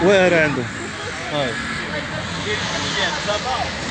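Indistinct voices talking, loudest in the first second and fainter after, over a steady background rumble.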